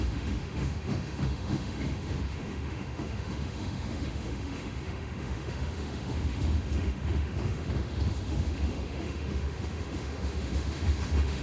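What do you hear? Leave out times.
Freight train cars rolling past with a steady low rumble, their steel wheels clicking over the rail joints.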